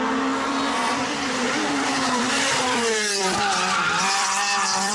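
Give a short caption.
Renault Clio R3 rally car's four-cylinder engine held at high revs while the front wheels spin and the tyres squeal and smoke through a tight turn.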